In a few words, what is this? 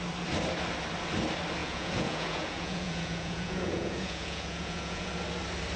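car engine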